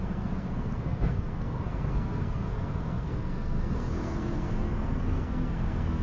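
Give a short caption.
City street traffic at night: cars moving slowly past close by, a steady engine rumble with tyre hiss on the wet road.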